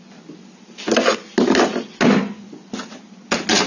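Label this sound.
scraping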